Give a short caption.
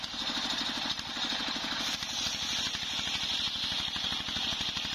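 Single-cylinder stationary diesel engine running steadily, driving a belt-driven circular saw that is cutting lengthwise through a waru log. Over the engine's rapid even firing there is a higher band of cutting noise from the blade.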